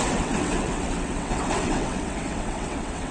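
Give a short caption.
CNR 3000-series electric multiple-unit commuter train rolling along the track.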